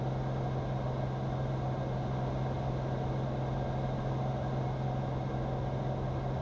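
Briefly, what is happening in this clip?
Cirrus SR22's six-cylinder piston engine and propeller running steadily in flight, an even drone with a strong low hum.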